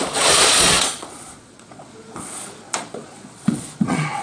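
A cordless driver runs for about a second, backing out one of the screws that hold the mini split floor console's front panel, then stops suddenly. A few light clicks and knocks follow near the end as the screw and panel are handled.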